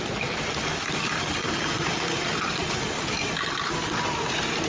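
LEGO Great Ball Contraption modules running: Technic motors and gears whirring steadily, with plastic balls clicking and rattling through the mechanisms and a brief louder burst about three and a half seconds in.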